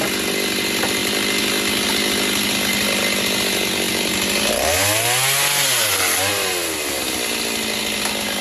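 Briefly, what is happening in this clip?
A two-stroke gas chainsaw idles steadily.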